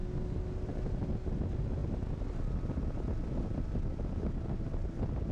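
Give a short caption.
Porsche 981 Cayman's flat-six engine under hard acceleration, heard from inside the cabin.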